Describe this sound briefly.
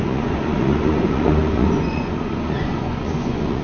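Ride noise inside an SMRT C151 metro train car running along the line: a steady rumble of wheels and running gear on the rails.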